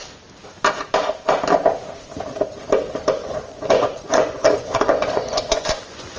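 Hand screwdriver turning out the screws that fix a blow-down pump to a sheet-metal tray: a run of irregular metallic clicks and scrapes that dies away near the end.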